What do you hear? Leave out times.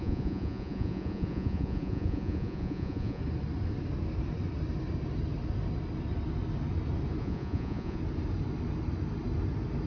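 Steady rumble and rushing air of an Airbus A380 cabin in flight: engine and airflow noise heard from inside the aircraft, strongest in the low end.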